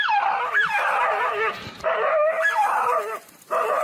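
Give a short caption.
Dog yelping and whining in distress as a leopard seizes it.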